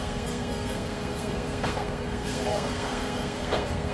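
Steady factory machinery noise from a tractor-frame production cell: a low rumble with a steady hum, broken by a few short metallic knocks, one just under two seconds in and another near the end.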